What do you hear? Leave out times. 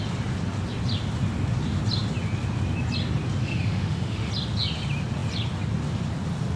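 Steady rain falling, with small birds chirping over it.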